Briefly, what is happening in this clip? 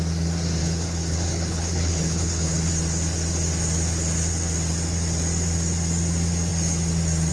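A truck's diesel engine running steadily while driving, heard from inside the cab: an even low hum that holds the same pitch throughout.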